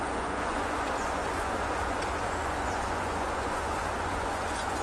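Steady outdoor forest background noise with a low hum underneath, and a couple of faint high bird chirps about one and two and a half seconds in.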